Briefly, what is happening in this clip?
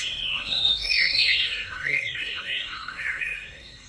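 White-rumped shama singing: loud phrases of whistled notes that glide up and down, sung in about five bursts with short pauses between.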